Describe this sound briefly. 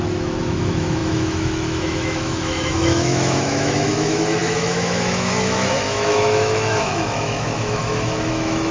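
Two V8 cars, a Ford Mustang GT 5.0 and a Mercedes E55 AMG, racing at full throttle: the engine note climbs steadily in pitch through each gear and drops sharply at each upshift.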